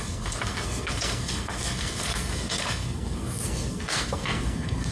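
Indoor room tone with a steady low hum, broken by scattered light clicks and knocks at irregular intervals, the loudest knock about four seconds in.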